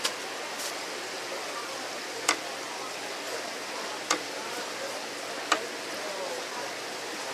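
Knife blade knocking against a cutting board in a handful of sharp, unevenly spaced strokes as a large yellowtail is cut for sashimi, over a steady hiss of background noise.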